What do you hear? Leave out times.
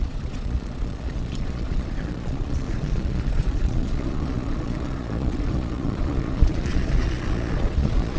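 Mountain bike descending a dirt trail: a steady low rumble of knobby tyres rolling over the ground and wind buffeting the camera's microphone, with scattered clicks and rattles from the bike over bumps.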